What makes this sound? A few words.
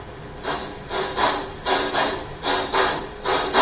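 model locomotive sound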